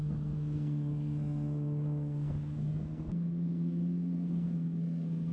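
Yamaha FX HO WaveRunner's four-cylinder four-stroke engine running steadily under way, a loud even drone, with wind buffeting the microphone. About three seconds in, the note steps up a little and the buffeting eases.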